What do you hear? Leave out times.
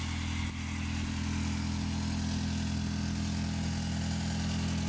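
Cat 277B skid steer's four-cylinder diesel engine running steadily.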